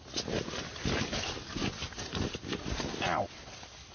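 A German shepherd clambering across sleeping bags and out of a small nylon backpacking tent: irregular rustling, scraping and soft knocks of fabric and paws. Near the end a person gives a short "ow" as the dog steps on them.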